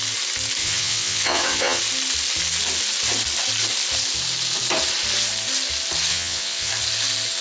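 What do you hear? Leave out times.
Poblano chile strips, sliced onion and corn kernels sizzling steadily in oil in a stainless steel skillet.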